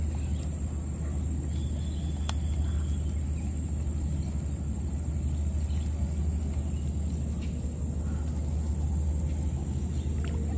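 Steady low rumble with a constant thin high-pitched whine and a few faint clicks.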